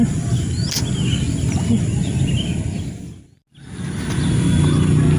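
Outdoor lakeside ambience: a steady low background noise with scattered small bird chirps, and one short sharp sound about a second in. The sound cuts out completely for a moment past halfway, then returns.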